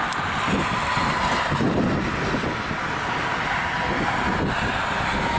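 A steady mechanical drone carrying a continuous high whine, with wind buffeting the microphone in uneven low gusts.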